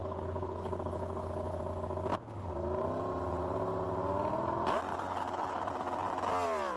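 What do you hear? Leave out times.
2020 Yamaha YZR-M1 MotoGP bike's crossplane inline-four engine running at a steady, loud idle, blipped up several times.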